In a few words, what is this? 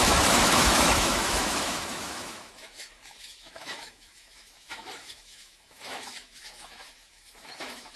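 rain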